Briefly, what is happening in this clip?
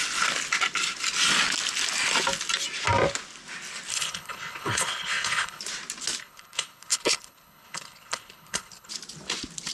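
Scraping and crackling as a stick rakes through campfire ashes and debris.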